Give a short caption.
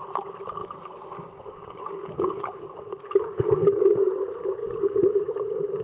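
Underwater sound picked up by a submerged camera: muffled water rushing and sloshing as the camera moves with a finning swimmer, under a steady hum, with scattered sharp clicks throughout.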